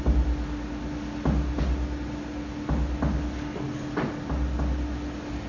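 Finger-on-finger percussion of a man's chest at medium strength: about four pairs of short dull taps, a pair every second and a half or so. The doctor is stepping along the fourth intercostal space toward the heart, listening for where the note shortens to mark the right border of relative cardiac dullness.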